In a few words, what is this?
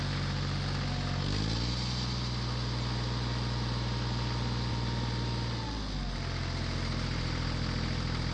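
tractor engine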